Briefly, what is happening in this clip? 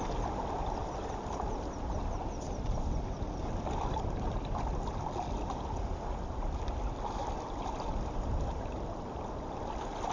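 Small waves washing and sloshing against the boulders of a rock jetty, under a low rumble.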